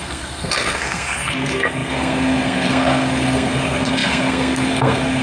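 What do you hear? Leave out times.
Orange-battered quail eggs deep-frying in hot oil, sizzling.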